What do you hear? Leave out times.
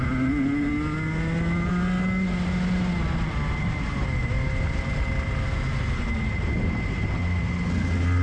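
Rotax Max Junior kart's 125cc two-stroke engine at racing speed, its revs climbing on the straights and dropping for the corners, several times over. A steady high tone runs underneath.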